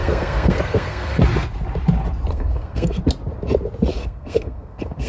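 Hoover Dynamic Next washer dryer running with its drum turning, laundry tumbling inside with irregular soft thumps and rustling. The scratchy noise is gone; the machine is working normally after its repair.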